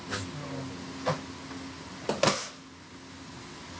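Steady low hum of refrigeration fans in a chilled produce area, with a few short knocks and clicks from handling the metal shopping trolley and produce crates; the loudest comes about two and a half seconds in.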